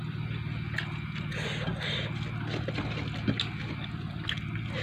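Eating by hand: chewing and lip smacks with scattered clicks, and fingers mixing rice on a metal plate, over a steady low hum.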